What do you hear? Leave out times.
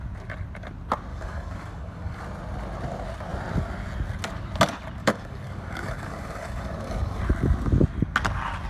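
Skateboard wheels rolling over concrete.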